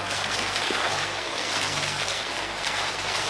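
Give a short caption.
Water rushing and splashing along a catamaran's bow as it moves through the sea, with brief splashes and a steady low hum underneath.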